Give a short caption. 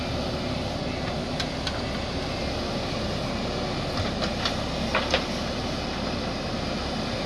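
JCB backhoe loader's diesel engine running steadily under load as it pushes soil, with a few sharp metallic clanks from the machine and bucket.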